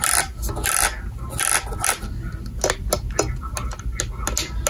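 Plastic clicking from handling a Spektrum pistol-grip RC transmitter as its controls are worked. There are four louder clicks in the first two seconds, then a run of lighter, quicker clicks.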